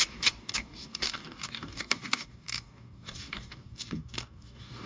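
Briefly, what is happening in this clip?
Hand socket ratchet clicking in runs as it turns a spark plug deep in the plug well of a Ford 5.4L Triton V8, with metallic clinks and scrapes of the socket and extension.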